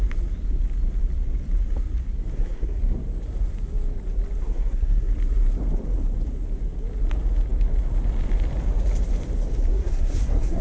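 Wind buffeting the microphone of a camera on a moving bicycle, a steady heavy rumble, with the tyres rolling over a dirt path and a few scattered clicks and rattles.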